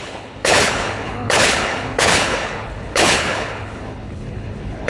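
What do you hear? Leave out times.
9mm pistol shots fired one after another at an uneven pace, often in quick pairs or threes, each with a short echo; roughly two dozen shots in all.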